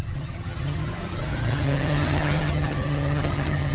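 1996 Jeep Wrangler's four-cylinder engine revving hard under load through mud, its pitch climbing and falling about halfway in.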